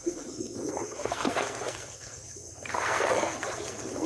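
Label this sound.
wading water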